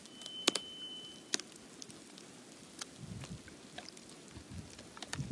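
Thawing lake ice crackling: scattered sharp clicks and pops with low creaking rumbles, as the thin ice rises and falls under a slight breeze. The low rumbling grows louder near the end.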